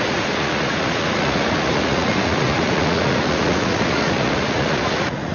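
Steady rushing noise of surf and wind at the shore, turning duller about five seconds in.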